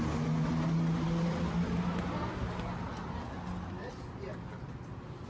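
A motor vehicle's engine passing close by: a steady low hum that swells to its loudest about a second in, then fades away.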